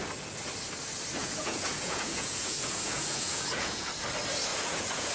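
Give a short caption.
Steam train with BB18¼ class locomotives and tank wagons rolling past close by: a steady rumble of wheels with knocks and clicks over the rail joints.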